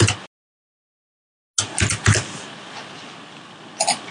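Computer keyboard keys clicking as a password is typed: two quick keystrokes, a pause, a cluster of four, then two more near the end.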